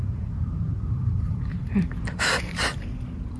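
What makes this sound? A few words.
crow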